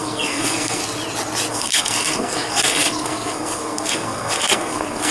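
Lid of a hot tin can being worked loose by gloved hands: one sharp metallic click about one and a half seconds in and a few lighter clicks later. Under it, the faint steady buzz of a flying insect.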